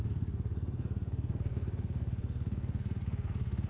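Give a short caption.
Rally motorcycle engine idling steadily close to the microphone, an even, fast low pulsing.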